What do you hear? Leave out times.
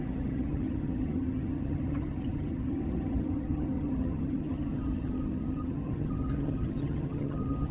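Cat 320 excavator's diesel engine running steadily, heard from inside the cab as a constant hum and low rumble.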